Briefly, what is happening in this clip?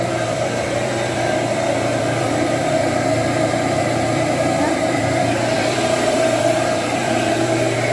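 Nautilus carpet extractor running while its hose and wand shampoo the carpet: a loud, steady motor drone.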